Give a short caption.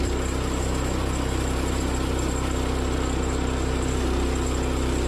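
Woodland Mills HM130MAX portable band sawmill's gas engine running steadily.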